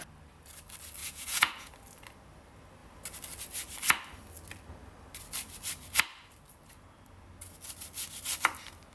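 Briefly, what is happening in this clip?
Chef's knife slicing through a whole onion onto a wooden cutting board, crisp cuts in irregular clusters.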